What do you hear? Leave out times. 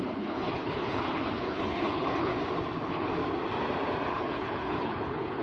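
Blue Angels jet fighters flying past in tight formation, making loud, steady jet engine noise.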